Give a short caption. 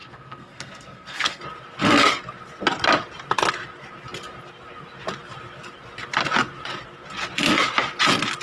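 Serrated bread knife sawing through a crusty cheese-and-jalapeño sourdough loaf on a wooden board: rasping strokes with the crust crunching, in irregular bouts with pauses between.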